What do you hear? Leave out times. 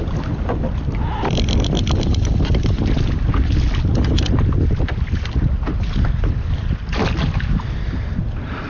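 Wind buffeting the microphone on a sit-on-top fishing kayak at sea, with scattered knocks and clatter from the boat.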